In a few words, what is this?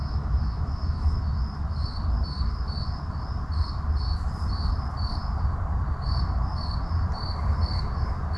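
cricket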